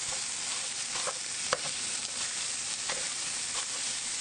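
Blackened pompano fillets sizzling steadily in a frying pan, with several sharp clicks of metal tongs against the pan as the fish is broken into pieces.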